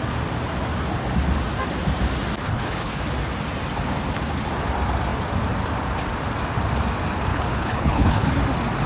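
Road traffic noise: a steady rumble of cars passing on a multi-lane road, with a few low thumps near the end.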